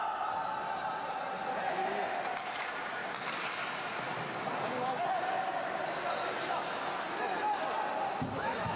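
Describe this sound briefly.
Ice hockey game sound: a crowd of voices chattering and calling out.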